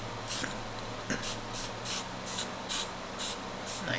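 Aerosol spray-paint can sprayed in short repeated bursts, about two a second, as colour is tinted onto the painting, over a steady low hum.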